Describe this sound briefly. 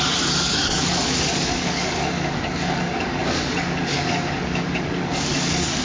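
Industrial sausage-cutting machine running.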